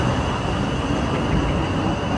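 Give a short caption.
Steady low rumble of street traffic, with a faint, steady high tone over it.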